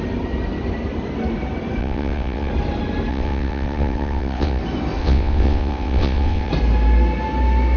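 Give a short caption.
NS double-deck electric multiple unit (VIRM) pulling out and passing.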